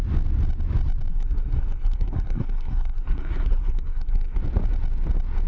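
Steady low rumble of a moving car heard from inside the cabin, with wind noise on the microphone.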